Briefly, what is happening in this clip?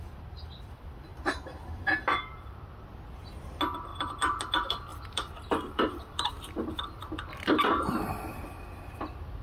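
A new bearing being tapped into a scooter transmission case with a hammer, metal on metal.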